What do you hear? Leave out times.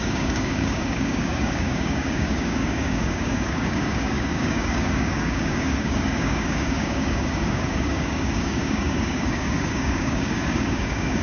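Electric arc welding on a large steel pipe: the arc sizzles steadily throughout.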